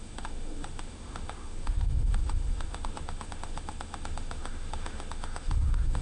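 Rapid, even clicking of a computer's input controls, about five or six light clicks a second, as pages are stepped through. Two low rumbles come in, one about two seconds in and one near the end.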